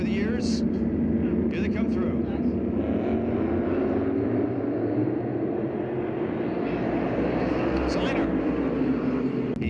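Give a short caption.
A field of V8-powered modified race cars racing in a pack, their engines running loud and continuous, the pitch rising and falling again and again as the cars accelerate down the straights and lift into the turns.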